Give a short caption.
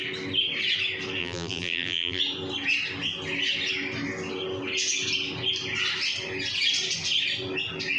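A flock of small pet birds chirping continuously, many short high calls overlapping, over a steady low hum.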